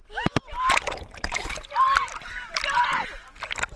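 Sea water splashing and sloshing around a camera at the water surface, with many sharp knocks and splashes, and people's voices calling out over it.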